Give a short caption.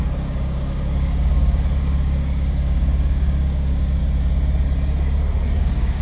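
1971 Fiat 500L's 479cc air-cooled twin-cylinder engine idling steadily.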